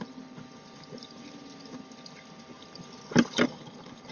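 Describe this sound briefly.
Kitchen tap running steadily into a stainless steel sink as raw chicken pieces are rinsed by hand in a plastic colander set in a steel bowl.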